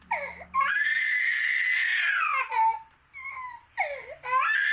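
Baby crying while being massaged: a long high-pitched wail about half a second in that rises and falls, a few short sobs, then another wail near the end.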